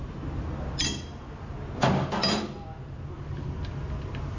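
Brake lathe running steadily with a drum mounted, a low hum throughout. About a second in comes a sharp, ringing metallic clink, and around two seconds in two louder knocks.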